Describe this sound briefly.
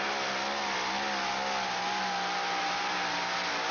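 Two-wheel-drive pulling truck's engine at full throttle, dragging a weight-transfer sled.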